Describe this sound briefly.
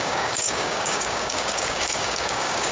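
Scattered light crunches and clicks of dogs on leashes walking and sniffing about in fresh snow.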